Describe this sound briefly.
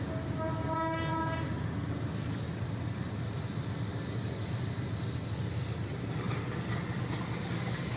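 Boat engines running steadily in a low drone as the vessels pass close by.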